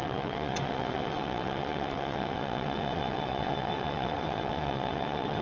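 Model Freightliner Class 66 diesel locomotive running along a layout: a steady drone with a thin high whine, and a single sharp click about half a second in.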